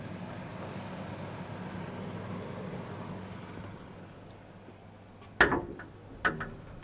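A steady hum, then a glass door being unlatched and opened onto a wooden deck: one loud clack about five seconds in, followed by a few lighter knocks.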